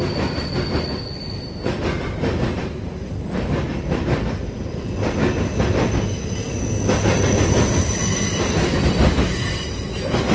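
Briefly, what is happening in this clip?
Freight cars of a CSX manifest train rolling past: wheels clacking over rail joints.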